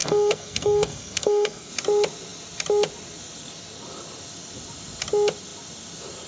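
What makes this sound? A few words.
electrosurgical generator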